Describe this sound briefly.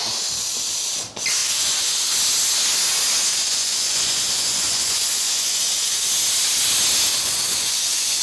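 Plasma cutter cutting through sheet-metal body panel: a loud, steady hiss.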